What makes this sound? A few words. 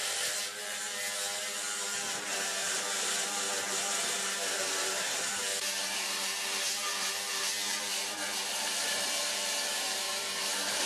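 power tool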